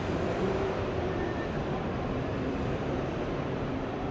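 Steady background din of a bus terminal hall, an even, continuous noise with most of its weight low down and no single sound standing out.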